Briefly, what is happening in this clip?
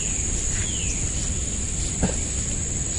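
Insects keeping up a steady, high-pitched drone over a low outdoor rumble.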